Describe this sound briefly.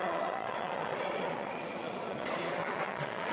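Crowd noise in a sports hall: many voices talking and calling at once, with scattered sharp knocks.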